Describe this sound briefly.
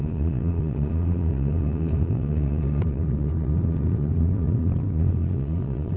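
Cabin noise of an ATR 72-600 twin turboprop descending on approach to land: a steady low drone from the engines and propellers, with a few faint steady whining tones above it.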